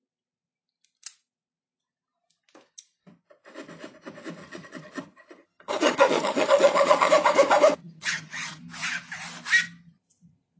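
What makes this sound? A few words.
file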